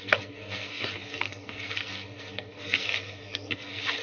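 Hands squishing and rubbing small whole fish in a wet spice marinade against a plastic bowl, with irregular squelching and scraping and a sharp click about a third of a second in. A steady low hum runs underneath.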